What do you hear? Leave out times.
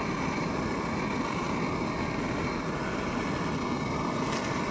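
Steady, even rushing noise with no breaks.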